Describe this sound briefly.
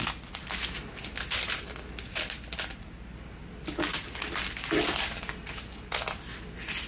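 Small plastic bags of diamond-painting rhinestone drills crinkling as they are picked up and moved around by hand, in irregular bursts with short quiet gaps.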